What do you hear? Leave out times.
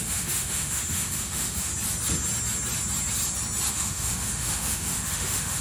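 Sanding the boat's wooden deck with 180-grit sandpaper: a steady rasping over an even low rumble.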